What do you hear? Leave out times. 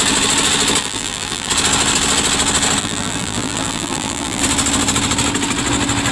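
Boat engine running steadily, with a fast, even beat.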